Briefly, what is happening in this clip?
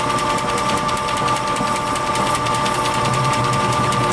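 Vernon metal lathe running with a steady gear whine and hum while a carbide insert turns the chrome off a steel socket extension.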